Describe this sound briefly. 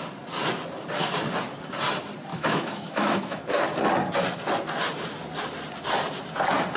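Gloved hands rubbing and pressing a strip of foam gutter filter down into a metal gutter on a corrugated iron roof, giving irregular scuffs, scrapes and light knocks.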